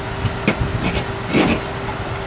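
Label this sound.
handling parts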